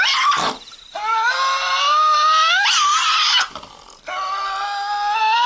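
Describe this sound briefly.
Tasmanian devils screeching over a carcass: three long, drawn-out cries that rise in pitch.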